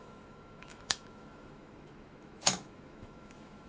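Two brief, sharp clicks about a second and a half apart, over a faint steady high tone.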